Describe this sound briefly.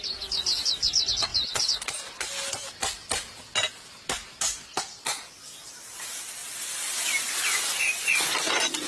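Bamboo stalk being chopped with a blade.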